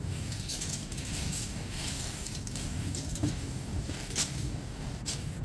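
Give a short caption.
Seasoning shaken from a shaker bottle over a beef roast: a steady hissing rattle of granules with sharper clicks now and then, over a low rumble.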